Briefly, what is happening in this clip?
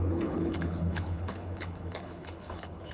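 Wet, close-up eating sounds: a run of sharp chewing and smacking clicks while curry-soaked rice is mixed by hand.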